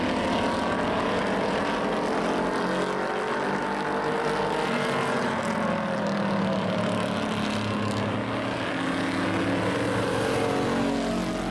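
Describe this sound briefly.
Engines of several hobby-class racing pickup trucks running hard together around an oval track, their pitches rising and falling and crossing as the pack laps.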